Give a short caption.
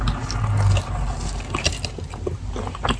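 Close-up eating sounds: a person chewing a forkful of fries.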